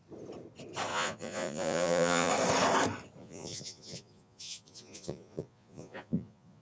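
Quangsheng Luban No 4 smoothing plane taking a test shaving off a board: one long rasping stroke starting about half a second in and lasting over two seconds, followed by small knocks and taps as the plane is lifted and handled.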